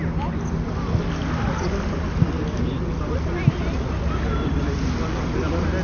Pirita Beach Tallinn, sunny day activity
recording from the Sonic Surveys of Tallinn workshop, May 2010
Tallinn, Estonia, 21 May 2010, ~01:00